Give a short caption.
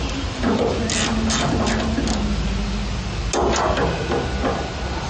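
Light metal clicks and clinks of a screwdriver and bolts as new knife sections are bolted onto the sickle bar of a New Holland 489 haybine.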